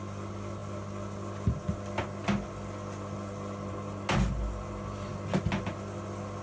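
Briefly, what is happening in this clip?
Hoover Ecologic 1300 washing machine running with a steady low hum on its fast spin programme.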